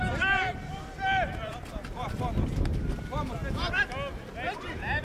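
Voices calling and shouting in short bursts across a football pitch, over a steady low rumble of wind on the microphone.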